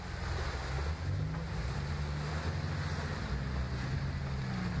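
Jeep Wrangler engine running as it drives through a muddy water hole, its note rising and falling with the throttle, over the splashing and sloshing of muddy water around the tyres.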